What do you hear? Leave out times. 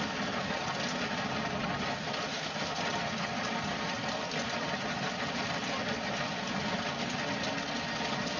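Engine of a Bobcat 864 compact track loader running under work.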